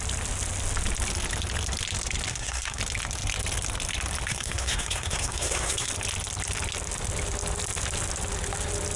periodic watering of the surface, near village Pesch, at the edge of Garzweiler II coal mining, probably to prevent dust or to compact the soil befor excavating.
(tech: SD702, Audio Technica BP4025)
Erkelenz, Germany